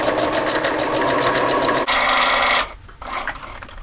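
Electric home sewing machine stitching through two layers of felt, running steadily with a fast, even stitch rhythm for nearly three seconds, then stopping. A few light clicks follow as the felt is turned under the presser foot.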